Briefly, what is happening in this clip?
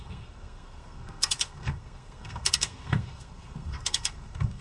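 Click-type torque wrench with a 19 mm 12-point socket being worked on a square-head set screw, torquing it to 100 foot-pounds. Short runs of three or four quick ratchet clicks come on each return stroke, repeated several times, with a few single sharper clicks between.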